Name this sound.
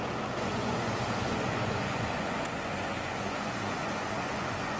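ocean surf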